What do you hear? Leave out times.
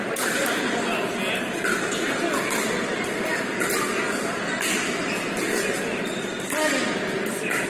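Pickleball rally in a large indoor hall.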